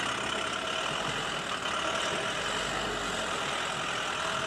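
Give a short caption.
Tata 407 light truck's diesel engine running steadily as the truck crawls along a muddy, rutted road.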